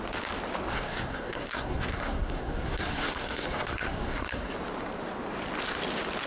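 Dry twigs and thin dead branches snapping and crackling as they are broken by hand, a series of sharp snaps amid rustling of brush.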